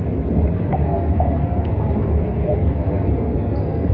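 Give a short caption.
Underwater ambient noise picked up by a submerged camera: a steady low rumble and surge of moving seawater, with a few faint scattered clicks.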